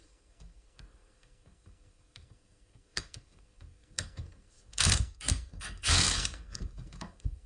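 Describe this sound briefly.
Metal clicking and knocking from a hand tool undoing a mobility scooter motor's mounting bolts.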